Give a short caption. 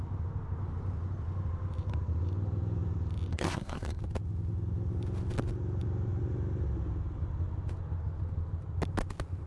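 2006 Ducati Monster 620's air-cooled L-twin engine running steadily at low speed in slow traffic.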